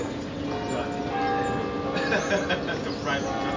London Borough of Southwark, Greater London, UK - Southwark Cathedral Courtyard
Short recording of the general atmosphere around Southwark Cathedral on a relatively quiet day.
1 February, 12:59